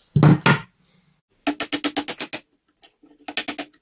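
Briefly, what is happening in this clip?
A string of short, rapid mechanical bursts.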